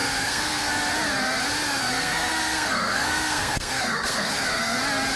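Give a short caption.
Brushless motors and ducted propellers of a GEPRC Cinelog 35 cinewhoop drone whining in flight, close up on the onboard camera's microphone. The pitch rises and falls constantly with the throttle.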